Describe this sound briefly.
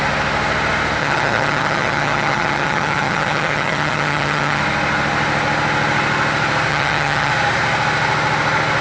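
2004 Suzuki Intruder 1500 LC's liquid-cooled V-twin engine idling steadily.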